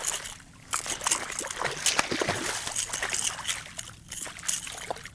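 Hooked speckled trout thrashing at the water surface beside the angler, a run of irregular splashes and sloshes as it is drawn in on the line.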